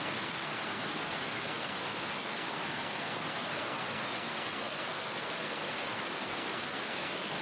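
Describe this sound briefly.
High Falls on the Little River: falling water rushing steadily, heard close up at the base of the falls as one dense, unbroken hiss.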